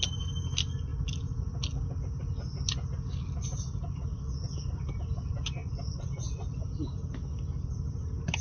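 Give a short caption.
Wet, sticky clicks of bare fingers mixing rice and gravy on a banana leaf, and of mouthfuls being chewed. Small birds chirp in the background, with two short whistled notes, over a steady low rumble.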